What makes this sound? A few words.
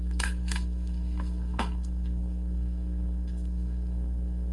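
stapler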